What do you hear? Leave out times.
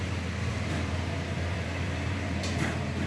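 Steady low mechanical hum of running commercial kitchen equipment.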